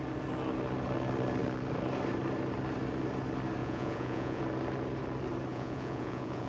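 Helicopter in flight overhead, its rotor and engine making a steady drone.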